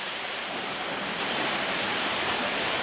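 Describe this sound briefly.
Several swimmers racing front crawl in an indoor pool.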